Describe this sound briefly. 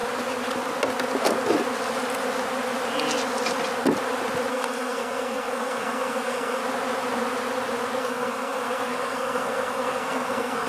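Honey bees flying around an opened hive, a steady droning hum of many bees.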